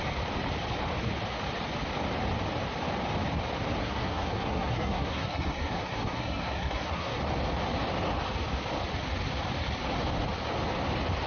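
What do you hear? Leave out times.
Steady rush of water from a concrete arch dam's curtain-like ('sudare') spillway release, several jets pouring down the curved dam face.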